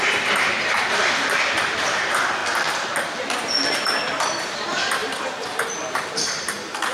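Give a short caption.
Table tennis rally.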